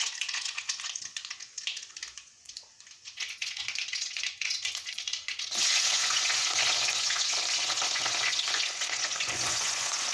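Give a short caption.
Chopped onions sizzling in hot oil in a metal kadai.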